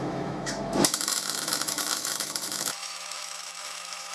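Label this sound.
welder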